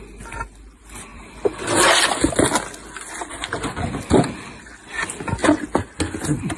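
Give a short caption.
Painted wooden beehive boxes being handled.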